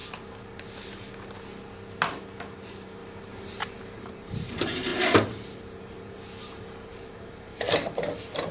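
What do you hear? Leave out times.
Bench handling noise over a steady low hum.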